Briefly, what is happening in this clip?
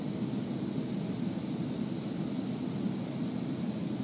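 Airliner cabin noise on the descent to landing: engine and airflow noise heard from inside the cabin, a steady low drone.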